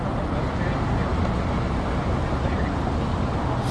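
Steady outdoor background noise picked up by the press microphones: a low rumble under an even hiss, with one brief sharp click near the end.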